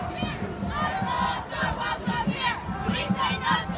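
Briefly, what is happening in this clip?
Large crowd of protest marchers shouting and chanting, many voices overlapping at once.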